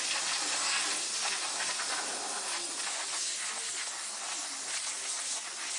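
Compressed air hissing steadily from a hand-held air hose blown over air-set sand moulds and cores, the hiss wavering slightly as the nozzle moves.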